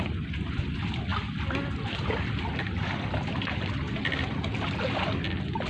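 A boat's engine running steadily at a low level, with water lapping and a few light clicks.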